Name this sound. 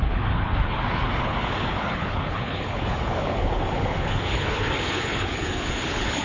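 turboprop aircraft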